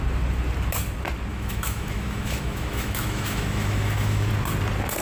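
Sepak takraw ball struck again and again in a rally, giving several sharp knocks at uneven intervals, the loudest about a second in, over a steady low hum of traffic.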